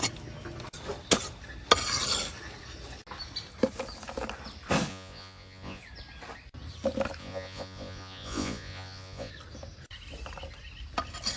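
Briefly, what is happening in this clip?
Cleaver chopping lemongrass stalks on a round wooden chopping block.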